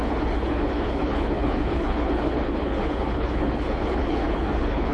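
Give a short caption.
Steady low rumble with a rushing noise over it, from a large car ferry's engines and propeller wash as it manoeuvres in harbour.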